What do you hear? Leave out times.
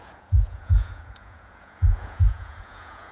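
Slow heartbeat.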